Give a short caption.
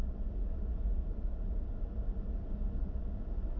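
Steady rumble of a car being driven, engine and road noise, with no sharp events.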